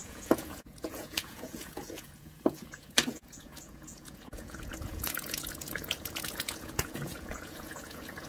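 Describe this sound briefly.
Fish in escabeche sauce simmering in a steel wok, with a spatula scraping and knocking against the pan a dozen or so times.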